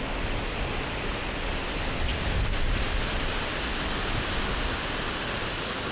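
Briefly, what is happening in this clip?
Wind.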